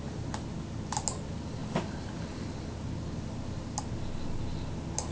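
A few sparse, irregular clicks of computer keys, about seven in all, over a steady low background hum.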